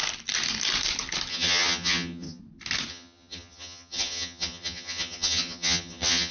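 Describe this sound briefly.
A baseball card pack's shiny foil wrapper being torn open and crinkled in the hands, in irregular rustling bursts with short pauses.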